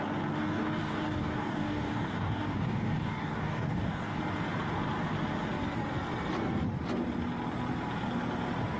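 Kubota MX5400 tractor's four-cylinder turbo diesel engine running steadily as the tractor drives and works the front loader, raising and lowering the bucket. Two sharp knocks about half a second apart come about six and a half seconds in.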